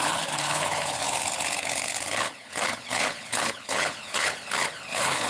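Monster truck's engine running loud, then revved in a quick series of about seven sharp throttle blips, roughly two and a half a second, in the second half.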